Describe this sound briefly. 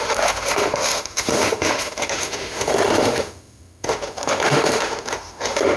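Cardboard box being opened and handled and a plastic bulb camera lifted out of it.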